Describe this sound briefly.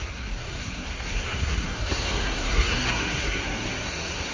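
Water rushing and spraying around a surfboard riding a small breaking wave, with wind rumbling on the microphone.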